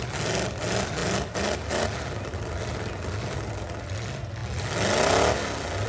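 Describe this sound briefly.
Full-size pickup truck V8 engines revving hard, the pitch rising and falling as the wheels spin.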